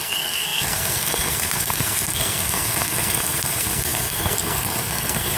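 Small stick campfire burning: a steady crackling hiss with a few sharp pops, the loudest about one and a half seconds in and another about three and a half seconds in.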